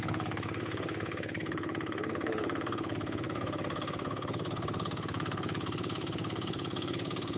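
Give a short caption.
Fishing boat's engine running steadily at a constant speed.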